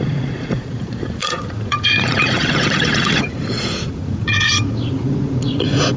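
Water bubbling in a glass beaker bong as smoke is drawn through it, in several spells, with two sharp clicks, one at the start and one about one and a half seconds in.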